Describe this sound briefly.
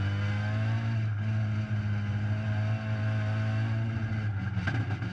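Rallycross car's engine heard from inside the stripped cabin, running hard under load. Its pitch drops and climbs back several times as the car shifts and slows for corners.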